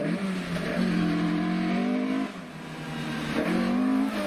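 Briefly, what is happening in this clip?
Rally car engine revving hard as the car comes through a bend and past, its pitch climbing and falling back several times as the driver lifts and changes gear.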